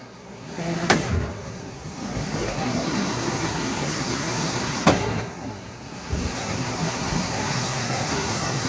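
Gas cylinders in a burning truck exploding: three sharp bangs about four seconds apart, over steady loud background noise.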